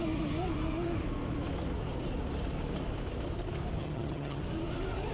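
Electric dirt bike with a QS138 brushless motor and built-in gear reduction, ridden off-road: a whine that wavers up and down in pitch over a steady rumble and hiss.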